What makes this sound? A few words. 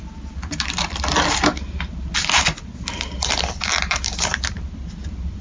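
booster pack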